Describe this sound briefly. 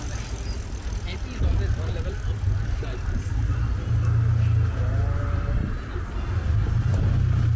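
Road traffic passing on a city street.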